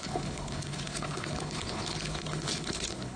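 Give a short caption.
Wood fire crackling in a stainless-steel camping rocket stove under a wok, with scattered sharp pops and clicks.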